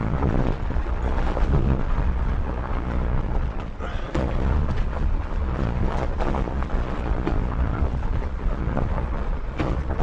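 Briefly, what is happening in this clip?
Steady rumble of a Salsa Bear Grease fat bike riding a snowy trail: wide tyres on snow and jolts and wind buffeting the bike-mounted microphone. A few sharp clicks stand out now and then.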